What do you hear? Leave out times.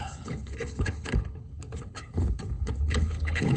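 Gloved hands rubbing, scraping and clicking against the plastic fuel pump module and its hose clips in the tank opening, with irregular knocks throughout.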